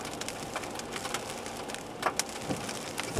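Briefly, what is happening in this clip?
Scattered raindrops tapping irregularly on a hard surface, over a faint steady hum.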